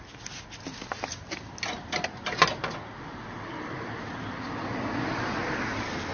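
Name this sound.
animal calls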